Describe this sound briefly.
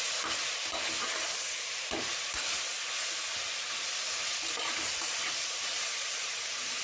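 Onions, tomatoes and fresh mint and coriander sizzling as they sauté in oil in a pressure cooker.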